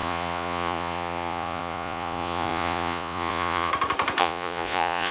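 Small motorcycle engine running with a rapid, even pulse as the bike slows, the wind on the microphone dropping away. A couple of sharp clicks near the end.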